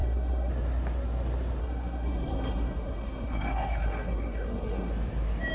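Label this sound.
train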